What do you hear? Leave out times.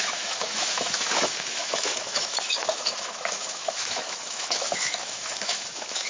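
A yoked bullock team walking through tussock grass.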